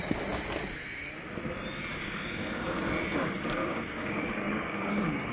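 Scale RC rock crawler's electric motor and geartrain whining as it crawls over rock, the pitch rising and falling with the throttle, over a steady hiss.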